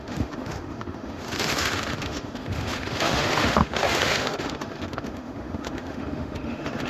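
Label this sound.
wind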